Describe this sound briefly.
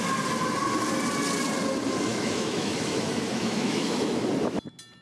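Freight locomotive's multi-tone air horn blowing a long blast.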